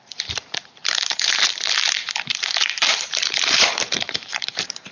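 Foil wrapper of a trading-card pack being torn open and crinkled by hand. The crackling starts about a second in and runs for about three and a half seconds, with a few sharp, loud crackles.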